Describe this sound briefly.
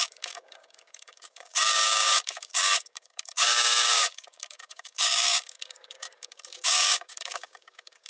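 Singer electric domestic sewing machine sewing a straight stitch through layers of fabric in repeated short runs. The needle stops and starts again and again as the fabric is turned.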